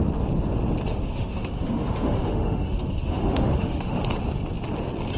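Mountain bike rolling fast over a dry dirt trail, picked up by a camera mounted on the bike: steady tyre rumble with frequent small knocks and rattles from the bike, one sharper knock just before the middle, and wind buffeting the microphone.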